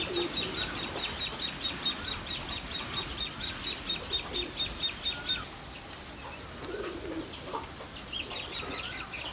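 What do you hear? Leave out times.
Caged doves cooing low and flapping their wings, with two long high, rapid trills in the background.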